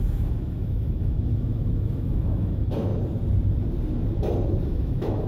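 Double-stack container train rolling past at close range: a steady heavy rumble of steel wheels on rail, with three sharp clunks in the second half.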